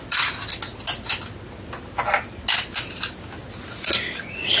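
Irregular light clicks and taps of small plastic Rubik's cube display stands and puzzle cubes being handled and set down on a wooden shelf.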